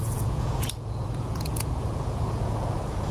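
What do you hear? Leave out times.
A folding knife with a crossbar lock being opened and closed by hand: sharp, short metallic clicks as the blade snaps into place and the lock bar springs, more than a dozen at irregular intervals over steady outdoor background noise.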